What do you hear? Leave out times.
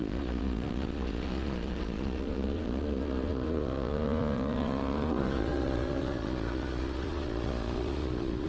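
Aprilia Tuono V4 1100 Factory's V4 engine under way, its pitch climbing and falling several times as the rider accelerates and backs off through the corners. A steady low rush of wind on the microphone runs underneath.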